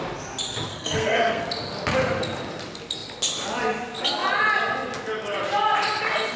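Basketball game sounds in a gym: players' voices calling out, sneakers squeaking on the hardwood court and the ball bouncing, with sharp hits scattered through.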